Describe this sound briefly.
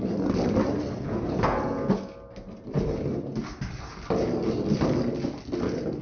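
Hard plastic treat-dispensing ball rolling and knocking across a vinyl floor as a dog pushes it with her nose, the treats inside rattling.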